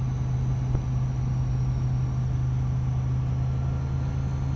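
Steady low drone of a light aircraft's engine and propeller heard inside the cockpit, with a faint click about a second in.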